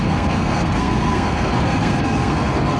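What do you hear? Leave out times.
Motorboat engines running at speed. First comes loud, dense engine and wind noise from on the water.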